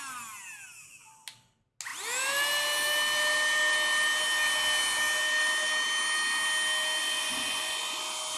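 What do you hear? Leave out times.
Mini handheld keyboard vacuum running with its brush attachment in the keys. Its motor whirs briefly and winds down with falling pitch.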